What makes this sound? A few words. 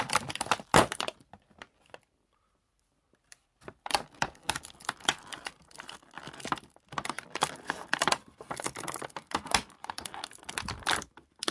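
plastic packaging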